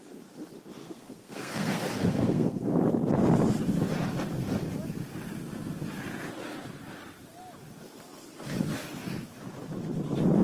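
Wind buffeting the phone's microphone while riding downhill, mixed with the hiss and scrape of snow under the rider. It swells loudest about one and a half to three and a half seconds in and again shortly before the end.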